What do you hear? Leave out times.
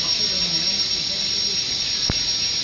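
Steady, high-pitched chorus of forest insects, unbroken throughout.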